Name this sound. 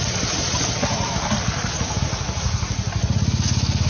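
engine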